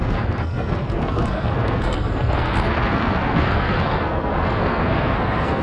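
Wind rushing over the microphone of a handlebar-mounted camera on a road bike racing at about 22 mph: a loud, steady rumbling rush, with a few small clicks and rattles from the bike.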